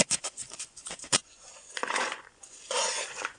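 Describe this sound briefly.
Kitchen knife chopping green onions on a wooden cutting board in quick, rapid strokes.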